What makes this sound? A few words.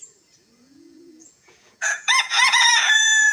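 rooster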